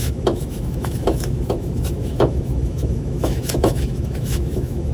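Crochet hook working super bulky yarn through loops for a puff stitch: soft, repeated rubbing and scratching of yarn drawn over the hook, about two strokes a second.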